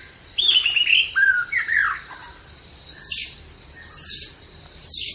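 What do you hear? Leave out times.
Several songbirds chirping and whistling in quick overlapping phrases, with a couple of longer buzzy trills, over a steady high-pitched hum.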